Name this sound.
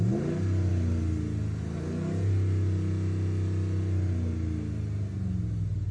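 pickup truck engine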